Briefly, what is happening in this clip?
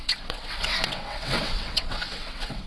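Chewing of crispy fried fish bones close to a clip-on microphone.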